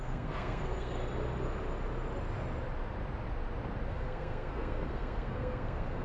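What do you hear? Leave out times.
Yamaha Aerox S 155 scooter's engine running steadily as it rides at low speed, with a continuous rumble of engine and road noise.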